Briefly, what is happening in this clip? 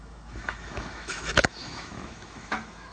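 Rubber mask being handled and stretched open: rubbing and rustling with scattered sharp clicks.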